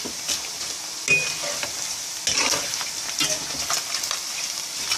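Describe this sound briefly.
Chicken skins deep-frying in hot oil, with a steady sizzle.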